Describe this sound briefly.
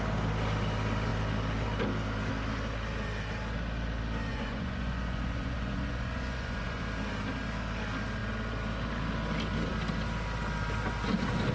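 Kioti CK4010 compact tractor's diesel engine running steadily while the tractor manoeuvres in snow.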